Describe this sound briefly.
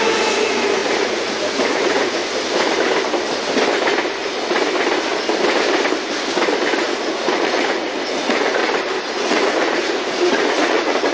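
Coal hopper cars of a long freight train rolling past close by: a steady rumble of steel wheels on rail, with rhythmic clickety-clack as the wheels cross rail joints.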